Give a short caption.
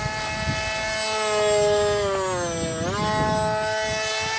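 Small radio-controlled Depron model airplane's motor and propeller whining in flight overhead, one buzzing tone with many overtones.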